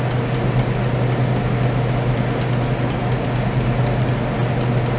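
Ultrasonic probe setup driven by a function generator, giving a steady low hum with faint, regular ticking at about three a second from the repeating sweep/pulse oscillation.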